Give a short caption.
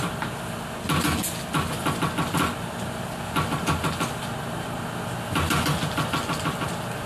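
Clusters of quick light clicks and taps as a cat bats at a thin play stick, the stick knocking against the rattan chair, several times in bursts, over a steady low background hum.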